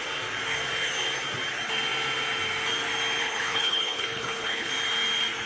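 Hot-air blow-dry brush running: a steady rush of air with a thin high motor whine, switched off just before the end.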